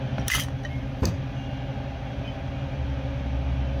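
Two sharp clicks about three-quarters of a second apart, from a small carburetor and a thin screwdriver being set down on a workbench, over a low steady hum.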